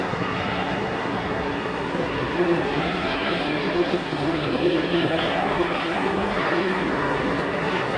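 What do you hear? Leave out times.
Boeing 767-300's twin jet engines on landing: a steady rush of jet noise with a turbine whine that slides down in pitch as the airliner touches down and rolls past.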